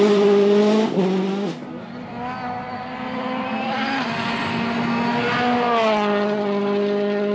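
A Citroën DS3 rally car's turbocharged four-cylinder engine is revving hard at speed on gravel. The note climbs, then breaks off about one and a half seconds in. It comes back held high and steady, over tyre and gravel noise, and dips once about five and a half seconds in.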